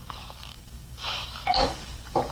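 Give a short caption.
Dice shaken in a cup, a quick rattle of clicks.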